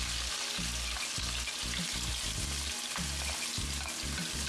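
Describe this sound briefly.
Chopped onion, tomato, sweet pepper and herbs dropped into hot coconut oil in a nonstick pan, sizzling at once and frying steadily, with many light clicks and scrapes of a utensil working the pan.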